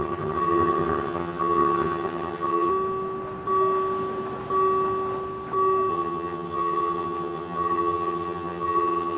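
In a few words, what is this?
crossing bell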